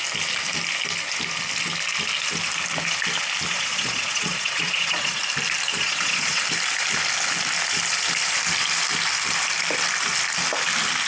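Yogurt-marinated chicken sizzling as it is added in batches to hot oil and ghee with whole spices: a steady frying hiss with scattered crackles. It grows a little louder as more chicken goes in, then stops abruptly near the end.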